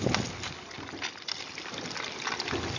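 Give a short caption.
Hot oil sizzling around two whole fish frying in a pan: a steady hiss with irregular sharp crackles and pops.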